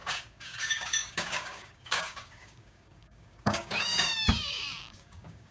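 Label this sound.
kitten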